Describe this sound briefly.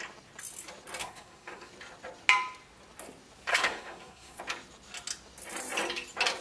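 Metal retaining springs being unhooked from the glass boiler of a laboratory water still: irregular clicks, scrapes and light clinks of metal against glass.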